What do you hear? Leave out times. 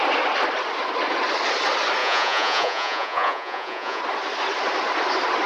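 Factory din in a car-body assembly shop: a steady, loud clatter of machinery and metalworking, thick with small metallic clicks and knocks.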